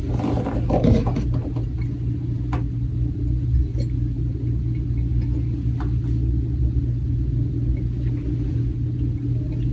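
Steady low room hum with a brief rustle at the start and a few faint, scattered clicks of a glass carafe being handled on a wooden tabletop.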